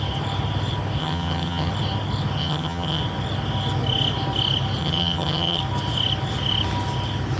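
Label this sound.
cricket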